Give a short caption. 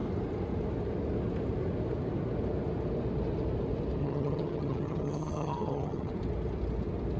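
Automatic tunnel car wash heard from inside the car: a steady low rumble and swish of spinning cloth brushes and water spray washing over the body and glass.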